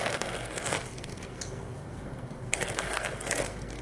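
Dry, grainy rustling of salt being pinched by the fingers from a small container and sprinkled over raw ground beef in a steel bowl, in two short bouts, one at the start and one about three seconds in.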